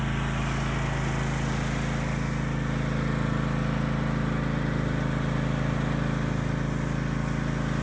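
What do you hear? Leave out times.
John Deere 584 lawn tractor's engine running steadily at a constant speed.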